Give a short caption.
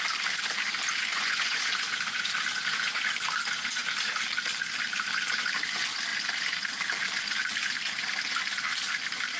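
Dorado fish deep-frying in a pan of hot oil: a steady sizzle with many fine crackles and spits.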